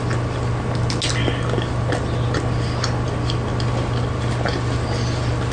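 A person chewing a mouthful of burger with a soft bun, lettuce and avocado: faint, irregular wet mouth clicks, a few slightly sharper about a second in and near the end, over a steady low hum.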